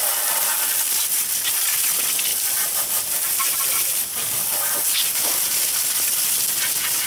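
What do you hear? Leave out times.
Garden hose spray nozzle jetting water, a steady hiss with splashing as it washes grease and grime off an outboard motor.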